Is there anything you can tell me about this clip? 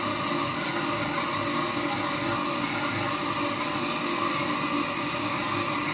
Sound effects > Objects / House appliances
WATRPlmb-Samsung Galaxy Smartphone, CU Toilet Flush, Air Tank Fill 02 Nicholas Judy TDC
A toilet flushing.
air-tank, fill, flush, Phone-recording, toilet